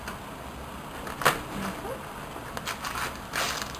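A cardboard candy box being opened by hand, with a sharp tick about one and a half seconds in, then the plastic pack inside rustling and crinkling as it is pulled out.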